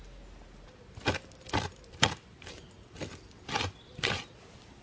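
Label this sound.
stick scraping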